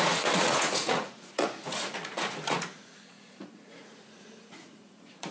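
Handling noise: about three seconds of dense rustling and crackling with sharp knocks as cables and a power-supply unit are moved about, then a few single knocks over a faint steady hum.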